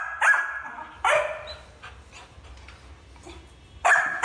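Yellow Labrador puppy barking: two sharp barks in the first second and a half, a pause, then two more in quick succession near the end.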